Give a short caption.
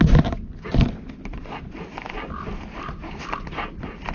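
Baitcasting fishing reel cranked on a retrieve, a run of quick small clicks and ticks.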